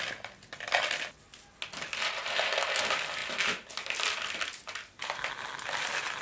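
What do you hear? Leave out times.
Dry maize kernels being rubbed off the cobs by hand into a plastic bowl: a dense, continuous crackling and rattling.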